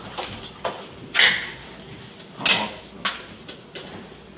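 A can of sweetened condensed milk being opened: a series of sharp metallic clicks and knocks, the loudest a snap about a second in.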